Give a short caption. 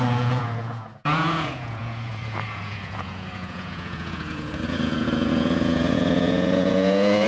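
Single-cylinder two-stroke engine of a 1995 Honda CR125 dirt bike, freshly rebuilt with a new piston and expansion chamber. It runs steadily and fades as the bike pulls away.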